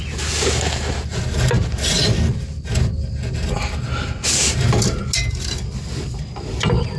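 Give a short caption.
Driveshaft slip yoke being wiggled and pushed by hand in a Chrysler TorqueFlite automatic transmission's tailshaft housing: irregular metal knocks and rubbing as the yoke shifts about in a worn, loose tailshaft bushing.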